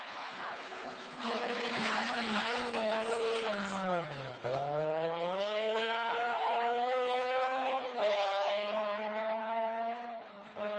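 Rally car engine passing at full stage speed: the revs fall as it slows for a junction, then climb hard as it accelerates away, with a gear change about eight seconds in, before it fades out.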